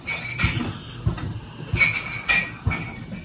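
A pencil drawing freehand on paper: a few short scratching strokes and light taps at irregular intervals as small arcs are sketched.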